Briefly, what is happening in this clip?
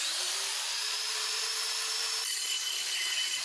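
Electric angle grinder with a flap disc grinding steel.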